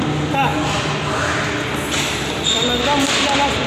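Rustling and swishing of a fog-light wiring harness in plastic corrugated loom as it is handled and swung about, with a short sharp rustle a little past three seconds in. Faint voices talk in the background.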